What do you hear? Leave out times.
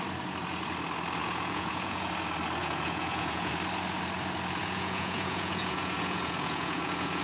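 Diesel farm tractor pulling a trolley heavily loaded with sugarcane, its engine running steadily and growing louder as it comes closer.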